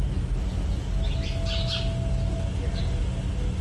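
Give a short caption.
A few short, high bird chirps over a steady low rumble.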